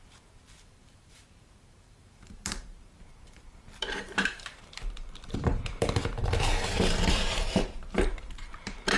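A rotary cutter rolling through polyester satin on a cutting mat along a plastic grid ruler: a scratchy cutting sound lasting a few seconds from about three and a half seconds in, with a couple of sharp clicks and fabric rustling around it.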